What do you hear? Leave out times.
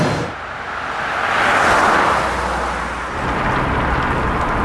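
City street traffic ambience with trucks and other heavy vehicles, in several short field recordings cut one after another.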